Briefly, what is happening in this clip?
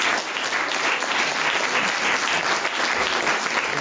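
Sustained applause from a roomful of people clapping.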